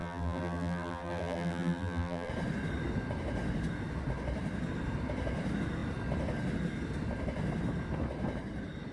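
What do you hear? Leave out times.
Freight train of container wagons passing close by.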